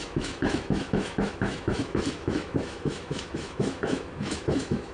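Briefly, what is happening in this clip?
Plastic squeegee rubbing a vinyl decal down through its transfer paper on a vehicle door.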